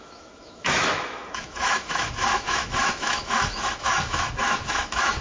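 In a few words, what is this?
axe and saw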